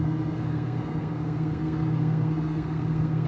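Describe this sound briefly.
Stationary Waratah double-deck electric train standing at the platform, its onboard equipment giving a steady low hum with two held tones.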